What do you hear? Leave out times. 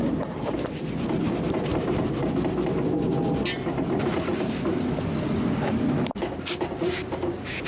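Rapid back-and-forth scrubbing with an abrasive sponge pad on car seat leather and trim, a continuous rasping rub, as the solvent-wet surface is worked to strip off the factory protective coating.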